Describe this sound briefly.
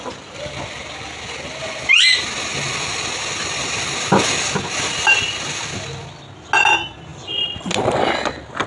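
Milk tea simmering in a steel saucepan on the stove with a steady hiss, and a few clinks of utensils against the pan.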